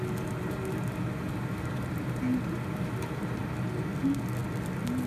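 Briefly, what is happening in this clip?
Cheese takoyaki sizzling in the wells of a takoyaki pan, with short sharp clicks as metal picks turn the balls.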